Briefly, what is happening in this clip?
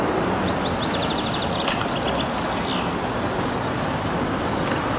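Historic tram approaching slowly on its track.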